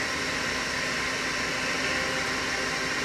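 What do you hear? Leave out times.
Steady room noise: an even hiss with a faint low hum, unchanging throughout.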